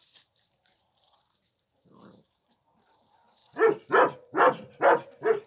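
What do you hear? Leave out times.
A dog barking.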